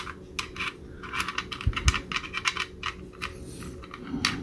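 An irregular run of small plastic clicks and taps as fingers handle and turn a figure's round plastic base, fitting a small magnetic piece onto it. There are a couple of louder knocks about two seconds in.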